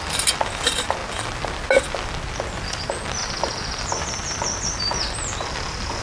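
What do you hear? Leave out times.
Stainless-steel camp mugs clinking and knocking as they are handled, poured between and set down on wood: a few sharp clinks, the loudest late on. Underneath, a small wood fire crackles faintly in a folding camp stove.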